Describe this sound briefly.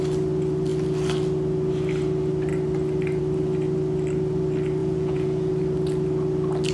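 A person chewing and biting food.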